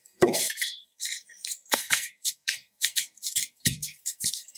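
Paper crafting at a table: a glue stick rubbed and tapped over sheets of paper, the paper rustling and being pressed flat by hand. There are short scratchy rustles throughout and two soft knocks, about half a second in and near the four-second mark.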